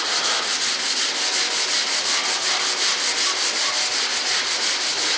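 Hand sanding a primer-coated fiberglass RC jet wing with sandpaper in quick, even back-and-forth strokes, several a second. The guide coat is being sanded off to show up dips and waves before paint.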